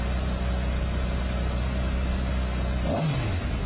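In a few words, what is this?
motorcycle engine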